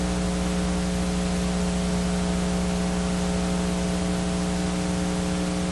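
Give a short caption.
Steady electrical mains hum, several pitches stacked with the lowest buzzing tone loudest, over a constant layer of hiss. No game or crowd sound comes through.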